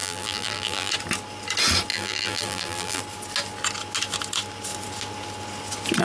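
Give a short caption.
Small plastic clicks and handling rattles of a clamp-on current probe being handled and clipped around a wire, with a faint steady electrical hum underneath.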